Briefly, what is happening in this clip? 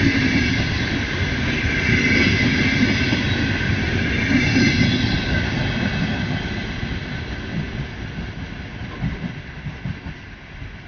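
VR Sr2 electric locomotive and its train of double-deck passenger cars rolling past close by as the train pulls out, wheels running on the rails.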